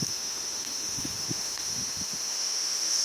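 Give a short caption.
Steady high-pitched drone of insects chirring, even and unbroken.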